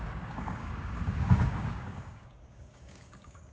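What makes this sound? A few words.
water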